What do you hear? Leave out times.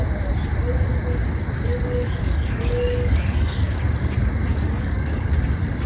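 Outdoor garden ambience: a steady high-pitched insect trill runs throughout, with scattered short bird chirps and a few short low calls in small groups. A couple of sharp clicks, from stems or pruners being handled, stand out briefly.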